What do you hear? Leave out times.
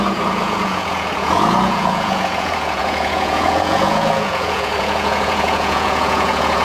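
Rock-crawling off-road buggy's Cummins diesel engine working the buggy over boulders.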